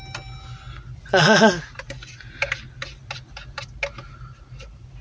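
Raindrops ticking on the car's windshield and roof, scattered sharp clicks, over a low steady hum. A person utters one short loud word about one and a half seconds in, and a short faint tone sounds at the very start.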